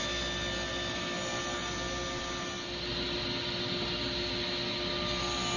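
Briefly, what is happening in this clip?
Table saw running at a steady pitch and ripping a plywood board.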